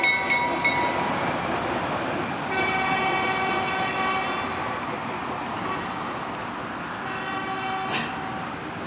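Diesel switcher locomotive sounding its horn several times as it backs away. The first blast dies out in the opening second and a half with a bell ringing over it, a longer blast follows about two and a half seconds in, and a shorter one comes about seven seconds in. The rumble of the engine and the cars fades slowly as the train recedes.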